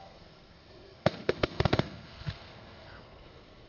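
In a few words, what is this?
fireworks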